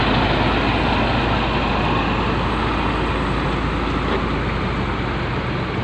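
Heavy box truck's engine running as it drives slowly past at close range, the sound easing off gradually as it pulls away.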